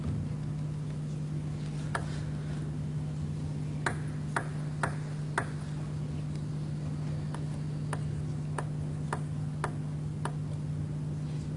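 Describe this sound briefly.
Table tennis rallies.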